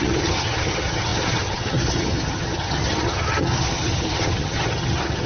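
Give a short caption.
Chicken masala sizzling steadily as it fries in oil in a nonstick pan while a spatula stirs it, with a few faint taps. This is the bhuna stage, where the oil has separated and the masala is being fried until it dries onto the meat.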